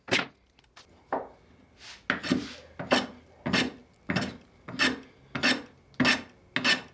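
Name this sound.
hand plane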